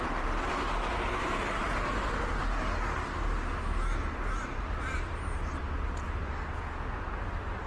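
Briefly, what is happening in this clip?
Street traffic: several cars passing one after another, each swelling up and fading away.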